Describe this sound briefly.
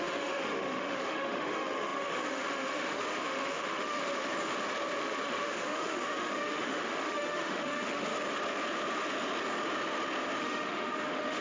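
Ezh3 metro train running at speed through a tunnel, heard from inside the car.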